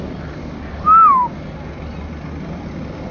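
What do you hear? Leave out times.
A person whistling three notes.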